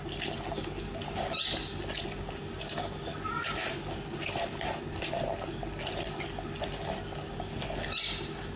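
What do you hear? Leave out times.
Half a lemon twisted and pressed down on a plastic hand citrus reamer: faint, irregular wet squishing with short clicks as the rind grinds on the plastic ridges.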